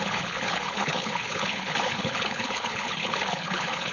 Schiltach, Deutschland - Schiltach, fountain
At the main street listening to the sound of a more modern 70's style fountain. Parallel some cars passing by.
soundmap d - social ambiences, water sounds and topographic feld recordings